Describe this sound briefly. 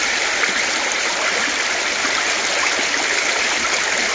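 Shallow rocky stream running steadily, a continuous babble of water over stones.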